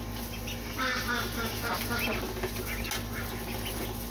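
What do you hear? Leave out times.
Domestic duck and ducklings calling softly in a duck house.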